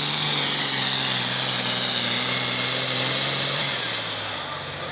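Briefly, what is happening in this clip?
John Deere 4255 super farm pulling tractor's diesel engine at full throttle under load.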